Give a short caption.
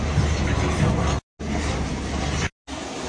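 Heavy machinery engine running steadily with a low hum, with voices in the background.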